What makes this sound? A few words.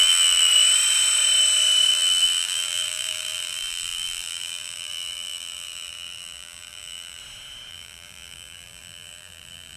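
ducted fan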